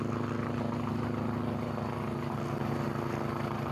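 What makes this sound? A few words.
helicopter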